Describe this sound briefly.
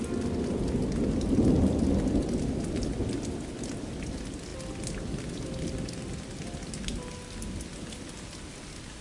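A long roll of thunder over steady rain.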